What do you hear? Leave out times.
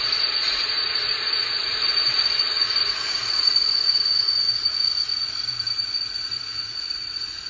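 Model train running on a wall-mounted shelf track.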